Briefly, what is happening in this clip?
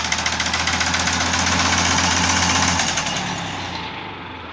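Tractor-mounted cable tree shaker for walnut and almond harvesting, driven by a New Holland orchard tractor.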